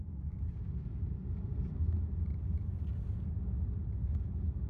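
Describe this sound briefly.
Cabin noise of a Boeing 787-9 airliner descending: a steady low rumble of engines and airflow with a faint steady whine.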